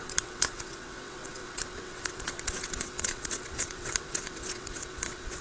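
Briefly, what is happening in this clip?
A small screwdriver clicking and scraping against the fill-plug screw as it is screwed back into the stainless-steel base of a Kayfun rebuildable tank atomizer: irregular small metal clicks.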